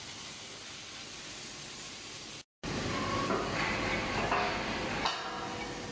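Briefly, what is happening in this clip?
Welding arc of an automatic pipe-and-flange welding machine hissing steadily.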